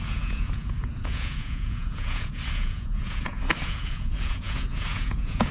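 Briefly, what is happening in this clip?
Paint roller rolling concrete sealer over a rough exposed-aggregate stepping stone studded with glass beads: repeated short scraping swishes, over a steady low rumble.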